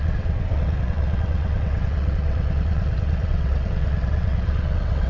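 Harley-Davidson Road Glide Special's Milwaukee-Eight V-twin engine running steadily at low revs as the bike pulls out slowly from a stop.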